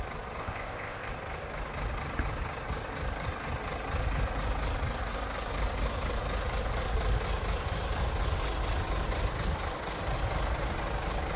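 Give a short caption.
Scania P410 truck's inline-six diesel idling steadily, growing louder as it is approached.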